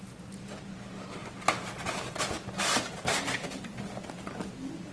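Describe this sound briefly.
Cardboard display box being handled and its lid lifted off: short rustles and scrapes of cardboard.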